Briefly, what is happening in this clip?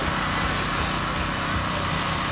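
Several 1/10-scale electric RC touring cars racing, their motors making high-pitched whines that rise and fall in pitch as the cars accelerate, brake and pass, overlapping one another.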